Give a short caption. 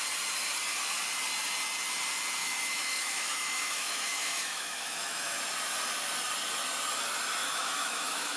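Handheld hair dryer blowing steadily on a dog's damp coat.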